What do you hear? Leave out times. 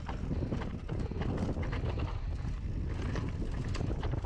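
Cross-country mountain bike rattling and clattering over a rocky dirt trail: rapid, uneven knocks and clicks from the tyres, chain and frame, over a steady low rumble of wind on the camera microphone.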